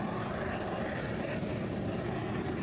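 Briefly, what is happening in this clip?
Aermacchi MB-339 jet trainer's turbojet running in flight, a steady loud rush whose pitch drifts slowly.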